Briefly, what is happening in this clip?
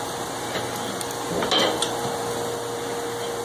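Metal tongs clicking against a charcoal kettle grill's steel cooking grate as meat is shifted on it.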